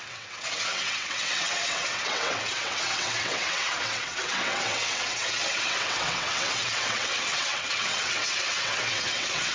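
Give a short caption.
A loud, steady wall of amplified noise from a live stage performance.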